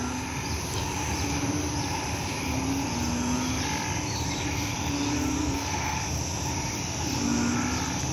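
A chorus of banded bullfrogs calling after rain: short, low, moo-like calls about half a second long, one every second or two from different frogs, over a steady background of other frogs and insects.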